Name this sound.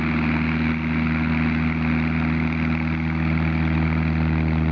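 airplane engine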